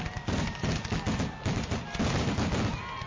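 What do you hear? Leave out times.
Aerial fireworks going off in quick succession: a loud, dense run of bangs and crackling as shells burst and their stars break apart.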